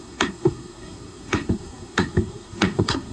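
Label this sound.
remote control buttons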